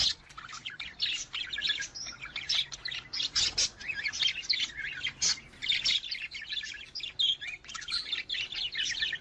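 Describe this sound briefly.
Budgerigars chattering and warbling continuously, a dense run of quick chirps broken by squawks.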